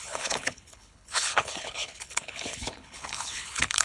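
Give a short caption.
Sheets of craft paper rustling and crinkling as they are handled and sorted, with small scattered taps and clicks.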